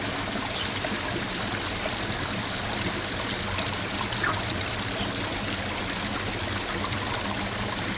Xiaopingding, Tamsui River, New Taipei City - sound of the Stream
Frog calls, Stream, Sony PCM D50
3 June 2012, 07:37